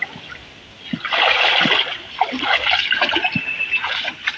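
Footsteps wading through shallow, grassy floodwater: irregular splashing steps starting about a second in.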